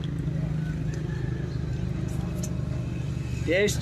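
A steady low motor hum runs throughout, with a few faint clicks. Just before the end there is a short, loud rising vocal sound.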